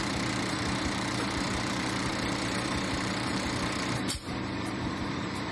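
Semi truck's diesel engine idling steadily, with a brief dip about four seconds in.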